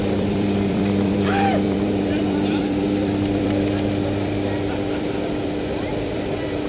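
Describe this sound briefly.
Steady drone of a propeller aircraft's engines heard from inside the cabin, a constant low hum that holds the same pitch throughout.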